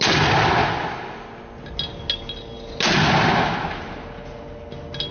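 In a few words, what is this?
mortar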